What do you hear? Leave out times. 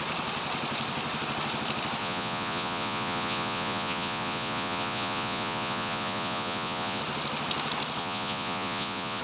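An engine running close by with a rapid, even beat, mixed with heavy rain.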